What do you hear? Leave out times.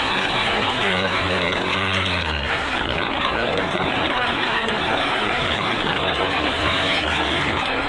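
RC model aircraft's motor and propeller heard through its onboard camera: a faint steady hum.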